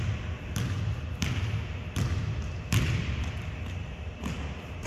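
A basketball dribbled on a hardwood gym floor, one bounce about every three-quarters of a second for the first three seconds. The bounces then thin out before one more near the end.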